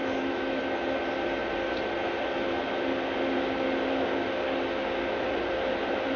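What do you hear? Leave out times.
An electric motor hums steadily under a few light metallic clicks from the hose fittings and gauge valves being handled.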